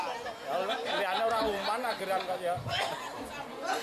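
Indistinct chatter: several voices talking at once, none clearly picked out.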